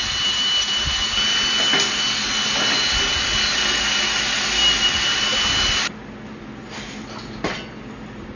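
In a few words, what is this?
power tool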